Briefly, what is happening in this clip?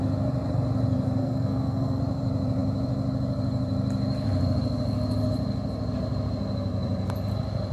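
Diesel engine of a loaded Mitsubishi Fuso Fighter truck pulling up a dirt hill, a steady low drone that grows louder as the truck comes closer.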